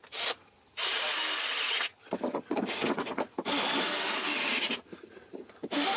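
Cordless drill driving screws into plywood: three quiet bursts of about a second each as the screws cut in, with small clicks and knocks between them.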